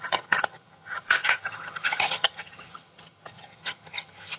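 A cardboard trading-card tuck box being torn open by hand: tearing and crinkling with several sharp snaps, the loudest about a second in and again just after two seconds.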